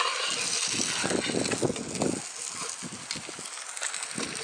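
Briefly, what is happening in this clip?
Fish fillets sizzling as they fry in a steel pan, with a knife and a metal spatula clicking and scraping against the pan as the fish is turned.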